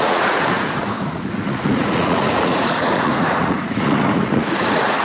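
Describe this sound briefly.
Surf washing onto a sandy beach, a steady rush that swells and eases, with wind buffeting the microphone.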